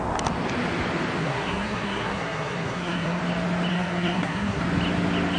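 Outdoor ambience: low background noise with a faint high chirp repeated a few times a second, and a low steady hum coming in about halfway through.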